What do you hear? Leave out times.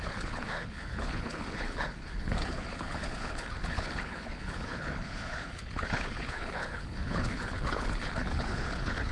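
Mountain bike descending a wet dirt downhill trail, heard from a GoPro on the rider: wind buffeting the microphone, a low rumble of tyres on the ground and frequent short rattles and knocks from the bike over bumps.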